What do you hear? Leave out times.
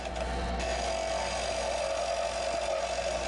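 A wood lathe runs with a steady low hum while a curved-tip skew chisel makes planing cuts along a spinning wooden spindle, giving a continuous hissing shaving sound. The cutting eases and picks up again as the tool is moved.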